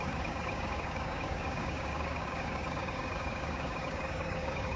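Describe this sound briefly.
Scania diesel engine in the rear engine bay of a New Century coach, running steadily at idle, heard close up through the open engine hatch.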